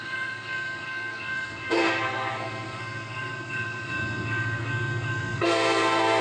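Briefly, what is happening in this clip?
Norfolk Southern diesel locomotive's air horn sounding the grade-crossing signal as the train approaches: two long blasts, a short one.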